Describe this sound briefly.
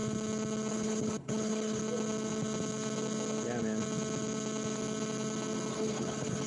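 A steady electrical hum with a buzzy edge.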